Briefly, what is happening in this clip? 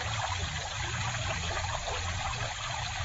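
Water trickling and splashing steadily down the tiers of a three-tier cement garden fountain.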